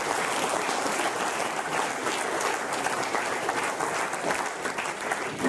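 Audience applauding: many hands clapping in a steady, dense patter that eases off near the end.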